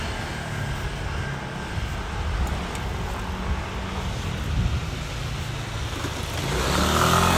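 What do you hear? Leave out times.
City street traffic: a steady rumble of cars.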